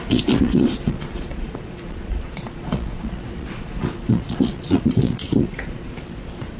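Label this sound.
carburetor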